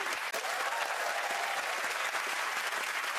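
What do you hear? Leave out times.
Studio audience applauding, many hands clapping at a steady level.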